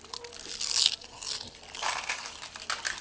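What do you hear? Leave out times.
Crisp puffed puri shells of giant fuchka cracking and crunching as they are broken open by hand and bitten, with many short, sharp crackles at irregular intervals.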